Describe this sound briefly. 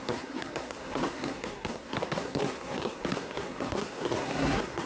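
Fireworks and firecrackers going off in rapid succession.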